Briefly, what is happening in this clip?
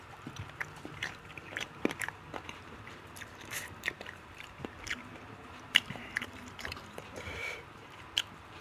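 A person biting and chewing breaded fried chicken wings, pulling meat off the bone, with many short, irregular clicks and smacks of mouth and teeth.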